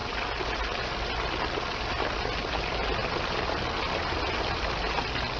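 Steady rush of water from a garden hose pouring past a suspended egg and splashing onto the ground, with a faint low hum underneath.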